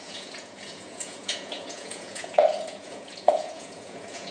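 An orange half being pressed and twisted on a plastic hand citrus juicer, with faint squishing and dripping of juice. Two sharp plastic knocks come about two and a half and three and a half seconds in.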